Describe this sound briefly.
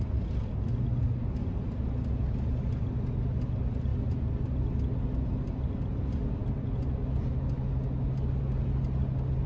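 Car driving, heard from inside the cabin.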